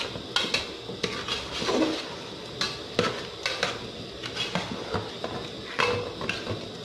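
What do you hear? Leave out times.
Metal ladle stirring pork stew in a metal pot, clinking and scraping against the pot over and over at an uneven pace, over a steady hiss.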